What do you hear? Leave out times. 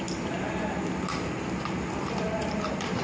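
A person chewing a mouthful of rice and chicken liver, close to the microphone.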